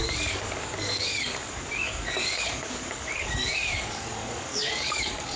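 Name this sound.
animal call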